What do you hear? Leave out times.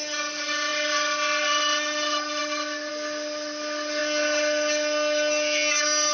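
A multi-spindle 4-axis CNC wood router's electric spindles run with a steady whine as the bits carve wooden furniture legs, with a hiss of cutting noise under the whine.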